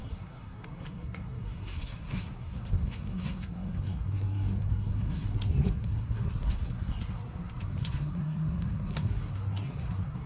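Dog's collar tags jingling in quick irregular clicks as it walks about, over a low drone that shifts slightly in pitch.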